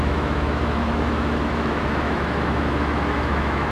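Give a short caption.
Steady roadway traffic noise, an even rumble with a low hum underneath and no distinct passing vehicle.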